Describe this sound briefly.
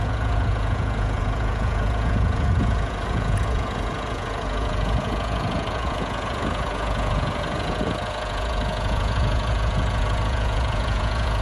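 Diesel engine of a 1999 Massey Ferguson 261 tractor running steadily as the tractor drives.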